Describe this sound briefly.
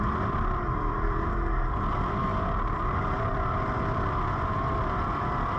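A 305 sprint car's small-block V8 running hard at high revs, heard from the cockpit. The pitch stays steady apart from small rises and falls.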